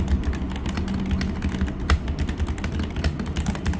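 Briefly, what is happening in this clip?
Continuous fast typing on the NYK Nemesis Saber MKN-02 mechanical keyboard fitted with Outemu red switches, which are linear: a rapid, uneven stream of key presses and keycap clacks with no click mechanism.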